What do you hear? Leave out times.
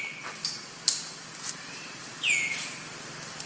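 A bird calling in forest.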